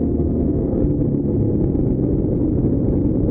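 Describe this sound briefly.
Jetboat engine running steadily under way, its pitch drifting gently up and down with the throttle, over the rush of the water jet. A few brief sharp clicks stand out.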